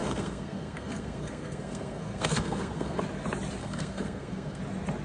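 Low steady hum with a few faint clicks and rustles as dried mango slices and their bulk bag are handled while filling a glass jar.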